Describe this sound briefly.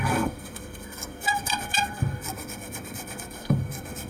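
Hand tool undoing a steel alternator pivot bolt.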